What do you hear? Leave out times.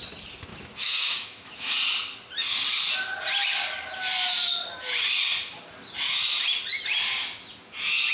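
A flock of cockatiels calling over and over with brief gaps.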